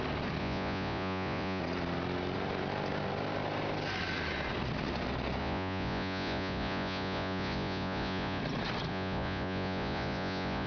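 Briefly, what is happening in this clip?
Off-road vehicle's engine running under load on a rough dirt trail, heard from inside the vehicle over rattling and road noise.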